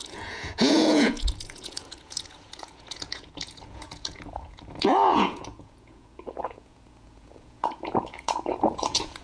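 Close-miked chewing and wet mouth-smacking clicks from eating pound cake, with two short wordless vocal sounds, rising then falling in pitch, about a second in and about five seconds in. The smacking clicks come thickest near the end.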